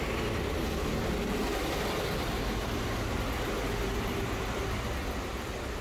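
A car passing along the street, its engine and tyres swelling to a peak about one and a half seconds in, then fading slowly.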